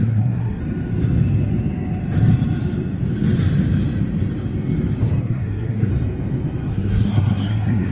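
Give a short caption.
Double-stack container train's well cars rolling past on the mainline.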